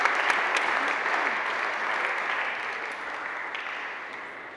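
Crowd applauding, loud at first and then dying away steadily over the last few seconds.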